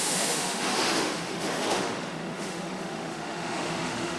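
Doors of a Berlin U-Bahn train closing: a loud hiss of air fades away, then the doors slide shut with knocks about one and two seconds in. A steady mechanical hum from the standing train follows.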